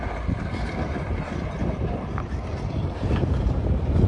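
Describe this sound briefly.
Stone-crushing plant heard from a distance: a steady low machinery rumble mixed with wind on the microphone.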